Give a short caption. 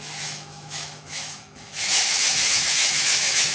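Dry grain rustling against steel as it is shaken in a steel sieve and stirred by hand in a wide steel pan.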